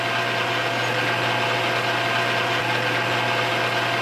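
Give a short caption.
Metal lathe running steadily with a constant hum while its turning tool takes a shallow cut along a small 1018 cold-rolled steel screw blank.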